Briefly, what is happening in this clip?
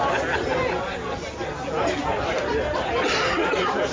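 Indistinct chatter of a seated audience, several people talking quietly among themselves.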